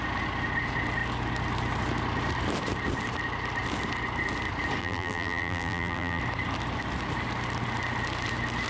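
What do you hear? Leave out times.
Fire engine running steadily, a low engine hum under a constant high whine.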